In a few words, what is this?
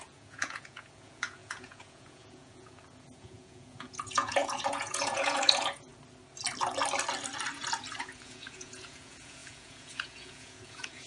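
liquid pouring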